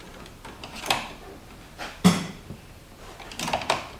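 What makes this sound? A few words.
hand tools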